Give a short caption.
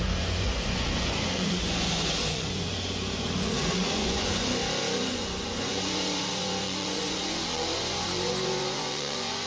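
377-cubic-inch Ford Clevor V8 (Fontana block) running a full-throttle pull on an engine dyno.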